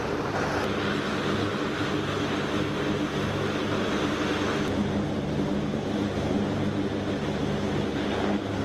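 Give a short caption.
CH-53E Super Stallion helicopters running close by: a steady, loud drone of rotors and turbines with a rushing noise of rotor wash.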